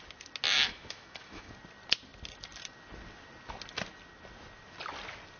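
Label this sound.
handling noise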